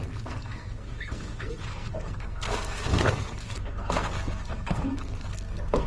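A hooked golden trevally splashing and thrashing at the surface beside a boat as it is grabbed by hand, with water sloshing against the hull, over a steady low hum.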